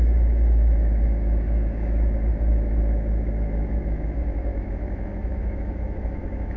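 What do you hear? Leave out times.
Car engine and road noise while driving along a town street.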